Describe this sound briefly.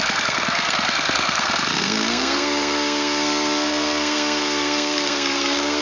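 OS FS-48 Surpass four-stroke glow engine swinging a 12x6 propeller, running at high speed.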